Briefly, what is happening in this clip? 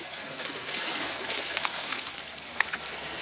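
Small lake waves lapping and washing against a stony shore, a steady rush of water noise, with a few light clicks.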